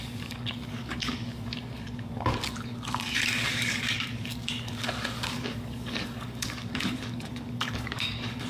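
Close-up eating sounds: chewing and biting into battered fried shrimp, with scattered small crunches and clicks over a faint steady hum.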